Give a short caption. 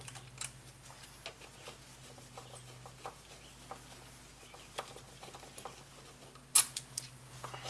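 Scattered light clicks and knocks of a motorcycle's front brake caliper and hardware being handled at the wheel.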